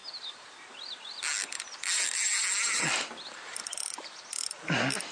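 Fishing reel being wound in, a rattling gear whir: one long burst about two seconds in, then several shorter bursts near the end. Faint bird chirps at the start.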